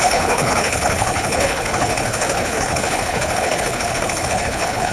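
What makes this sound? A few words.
vehicle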